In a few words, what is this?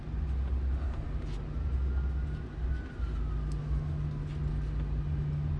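siren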